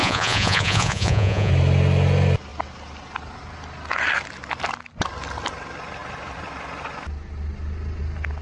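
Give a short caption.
Glass light bulbs cracking and crunching under a slowly rolling car tyre, in two bursts of crackling over the car engine's steady low hum.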